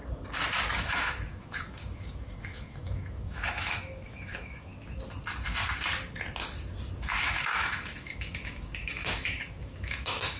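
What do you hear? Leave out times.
A cat chewing and crunching its food.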